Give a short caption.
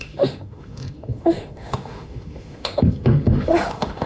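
A toddler eating: a metal fork and spoon clicking and scraping against a bowl, with chewing and small mouth sounds and a few brief vocal noises.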